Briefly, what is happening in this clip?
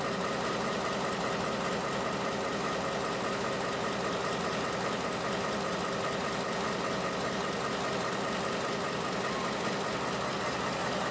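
A KiwiRail DL class locomotive's MTU 20V4000R43 twenty-cylinder V diesel engine running steadily, heard close up through its open engine-room doors.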